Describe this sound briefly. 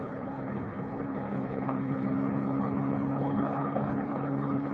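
Yamaha MT-09 SP's three-cylinder engine running at a steady, nearly unchanging pitch while the bike is ridden, with wind rush over it.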